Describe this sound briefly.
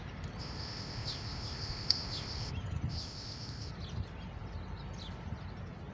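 Small birds chirping now and then over a low, steady rumble.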